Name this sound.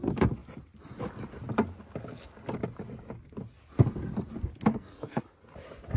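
knocks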